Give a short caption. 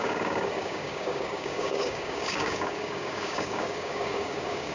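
Wood lathe running with a steady hum while a hand chisel scrapes and cuts a spinning wooden spindle, with a few louder cutting passes.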